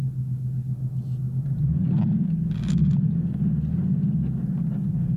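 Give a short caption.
A car's V6 engine and exhaust droning steadily while driving, heard from inside the cabin.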